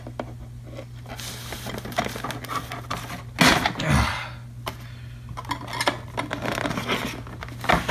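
A small knife cutting and scraping at the cardboard packaging holding a toy dart blaster, with rustling, crinkling and small clicks, and one sharp snap a little under three and a half seconds in.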